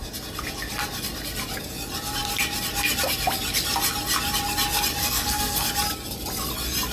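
Stainless wire whisk stirring barbecue sauce in an enamelled pot: a steady, rapid scratching and swishing, with light ticks of the wires against the pot.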